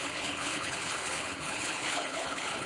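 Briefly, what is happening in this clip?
2017 Ram Power Wagon crawling over sandstone: its 6.4-litre V8 running under a steady, gritty scraping and grinding of the tyres on rock, with a few faint short squeaks.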